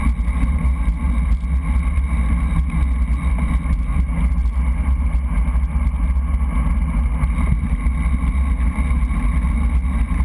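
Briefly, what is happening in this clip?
Steady, loud wind and road rumble on a bicycle-mounted action camera as the road bike rolls along a paved path.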